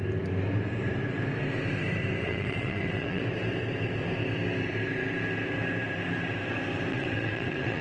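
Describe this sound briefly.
Type 74 tanks' air-cooled V10 diesel engines running and their tracks moving, a steady engine note with a high whine over it.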